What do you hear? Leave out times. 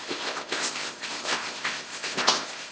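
Thin polythene mailing bag crinkling and rustling as it is pulled and picked at by hand to tear it open.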